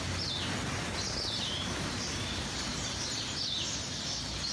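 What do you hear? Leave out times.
A large flock of small caged birds chirping and singing at once: a dense, unbroken chorus of short, high, downward-sweeping chirps over a steady low background rumble.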